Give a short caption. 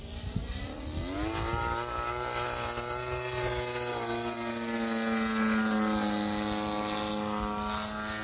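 Radio-controlled aerobatic plane's motor and propeller whine in flight.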